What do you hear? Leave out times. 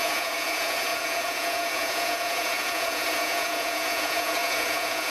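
Small metal lathe running with a steady whine while a boring bar cuts inside the bore of a hydraulic adapter held in the chuck.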